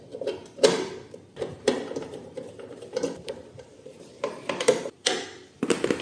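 Irregular clicks, knocks and scraping as a round vent cover is fitted to a small coffee roaster's housing and a screw is driven in with a hand screwdriver, with short rasping stretches about four and five and a half seconds in.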